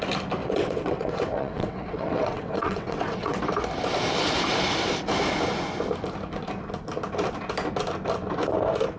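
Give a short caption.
Scattered clicks and knocks of a screwdriver and small screws being worked into the plastic housing of a DJI Phantom 3 Standard remote controller, with a few brief scraping noises in between.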